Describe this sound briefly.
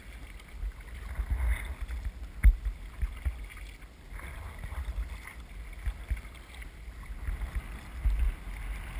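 Wind buffeting the microphone of a kayak-mounted camera, as a low rumble in uneven gusts.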